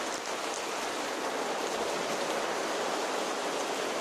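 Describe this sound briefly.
Steady rain falling onto paving slabs covered in standing water.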